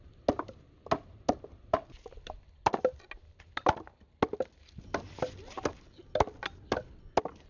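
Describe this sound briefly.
Curved sickle blades chopping palmyra sprouts (palm tubers) against a wooden log.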